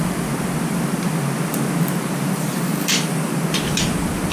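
Protective plastic film being peeled off the rear screen of a GoPro Hero 6 action camera, giving a few small crackling clicks about three and four seconds in. Under them runs a steady low room hum.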